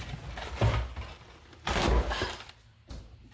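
Two dull thumps about a second apart, the second louder, from things being handled and set down in a kitchen.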